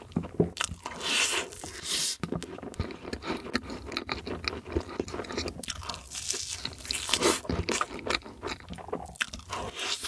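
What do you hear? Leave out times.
Close-miked eating: biting into and chewing big mouthfuls of soft matcha crepe cake, with many sharp wet mouth clicks.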